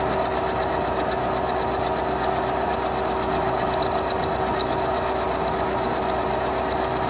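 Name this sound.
milling machine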